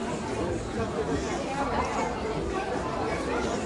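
Indistinct chatter of several people talking in a shop, no one voice clear.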